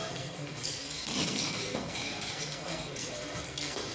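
Nunchaku being swung through a wrist-roll combo of a half wrist roll and an outside spin: a sudden swish about a second in, then light knocks and taps of the sticks as they are handled and caught.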